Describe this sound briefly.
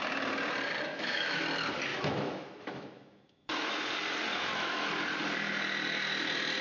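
Power saw running under load, cutting apart the car body.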